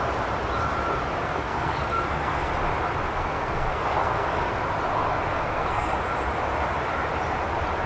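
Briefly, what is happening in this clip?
Steady outdoor city background noise: a low, even rumble of distant traffic with no single event standing out.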